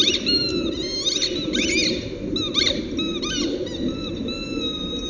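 Dog chewing a blue squeaky football toy, setting off a quick, irregular run of squeaks that slide in pitch, with a longer, steadier squeak near the end.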